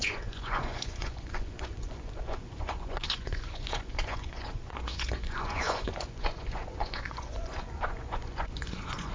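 Close-miked biting and chewing of fried sunny-side-up eggs: crunches and crackles from the crisp fried edges mixed with wet mouth sounds, over a steady low hum.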